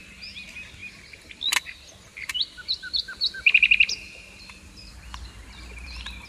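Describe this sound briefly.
Songbirds singing.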